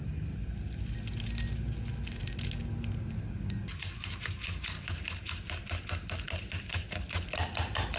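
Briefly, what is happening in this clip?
Chopsticks beating egg in a ceramic bowl.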